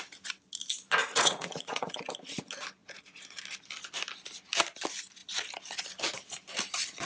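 A small retail box being cut and torn open and its plastic tray handled: irregular tearing, rustling and sharp clicks of cardboard and plastic packaging.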